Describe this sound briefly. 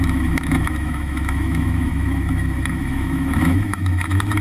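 BMW E36 318iS four-cylinder engine running under load, heard from inside the stripped race car's cabin.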